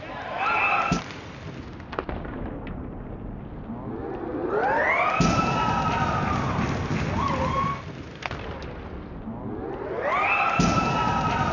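A siren sounds twice right after a goal, each time rising in pitch, holding for about two seconds, then falling away. A few short knocks come before it.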